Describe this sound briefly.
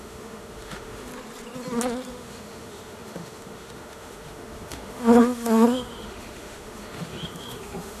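Honeybees buzzing steadily over an open hive.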